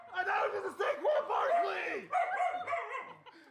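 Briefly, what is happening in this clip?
People screaming in excitement.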